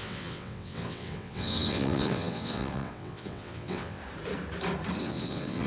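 Drain snake cable being run into a urinal drain, going in two bursts with a high squeal and a rough grinding underneath, about one and a half seconds in and again about four and a half seconds in.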